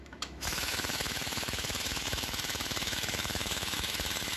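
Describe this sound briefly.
Impact wrench hammering as it loosens the bolts of an automatic transmission's rear cover.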